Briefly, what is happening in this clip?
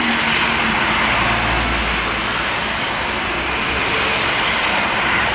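Road traffic running steadily.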